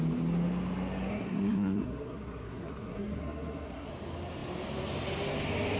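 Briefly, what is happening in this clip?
Busy city street traffic.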